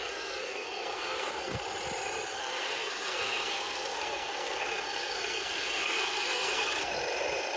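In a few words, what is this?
RC tank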